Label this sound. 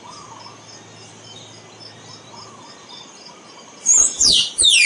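squirrel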